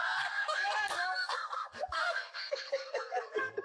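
A man and a woman laughing hard together in a quick run of repeated ha-ha syllables, tapering off toward the end.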